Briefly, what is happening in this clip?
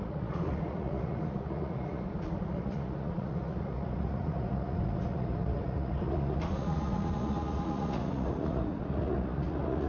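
Streetcar running on its rails: a steady low rumble with scattered clicks.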